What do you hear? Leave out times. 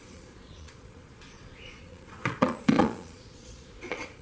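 A small electric fan motor is handled and set down on a hard plastic stool.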